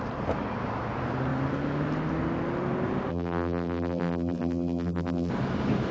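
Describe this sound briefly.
Road traffic: a motor vehicle accelerating.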